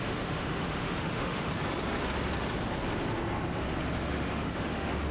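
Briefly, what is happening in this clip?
Large diesel farm tractors driving past one after another, their engines running at a low note that shifts as each one goes by, over tyre hiss on a wet road.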